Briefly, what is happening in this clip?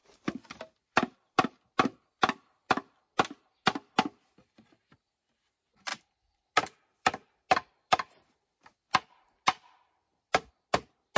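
Bamboo being chopped with a hand tool.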